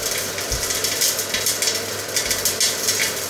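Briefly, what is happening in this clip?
Chicken legs sizzling in a cast-iron grill pan, a steady frying hiss with many small crackles.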